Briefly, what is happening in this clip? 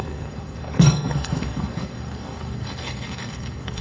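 Spoon scraping seeds and pulp out of a halved acorn squash: faint scrapes and small clicks.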